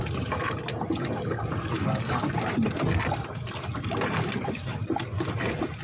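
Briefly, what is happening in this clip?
Water splashing and dripping, with irregular clicks and knocks, as a fishing net is worked in the water.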